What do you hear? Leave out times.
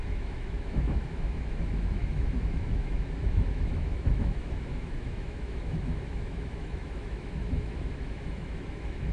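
Running noise heard inside an 81-765.2 metro passenger car travelling at speed: a loud, steady rumble of wheels on rail.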